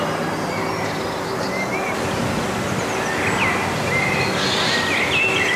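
Outdoor ambience: a steady background hiss with a few short bird chirps, more of them in the second half.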